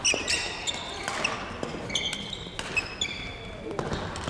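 Badminton rally: sharp cracks of rackets striking the shuttlecock, about a second or more apart, with short high squeaks of shoes on the court floor.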